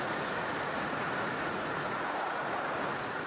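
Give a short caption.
Microlight trike in flight: the engine's steady drone under heavy wind rush on the microphone.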